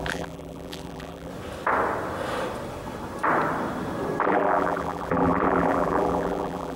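Combat gunfire: about five sharp shots or blasts, each trailing off in a long echo, the last two coming close together.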